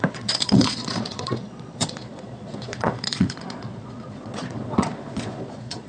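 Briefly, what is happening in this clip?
Irregular clicks, taps and small rattles of a JBL Flip speaker's plastic frame, grille cover and housing being handled and pressed together during reassembly.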